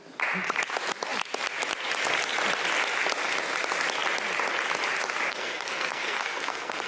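Audience applause breaking out suddenly about half a second in: many hands clapping densely and steadily.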